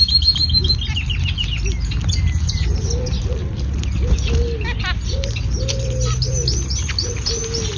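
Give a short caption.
A mixed flock of aviary finches, zebra finches among them, chirping and calling together in rapid runs of high, nasal notes.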